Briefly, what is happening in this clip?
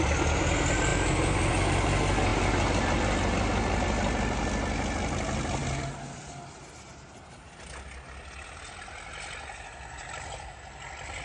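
Diesel locomotive T23 119 passing at close range, its engine running loud under power.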